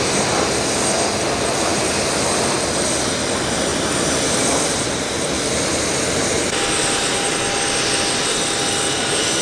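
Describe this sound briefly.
A KC-135 Stratotanker's four jet engines passing overhead, a steady broad rush.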